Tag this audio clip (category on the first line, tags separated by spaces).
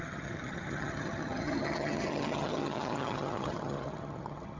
Sound effects > Vehicles
automobile car vehicle